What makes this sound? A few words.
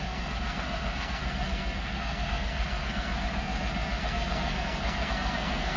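diesel locomotive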